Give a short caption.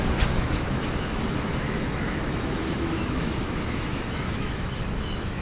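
Outdoor background sound.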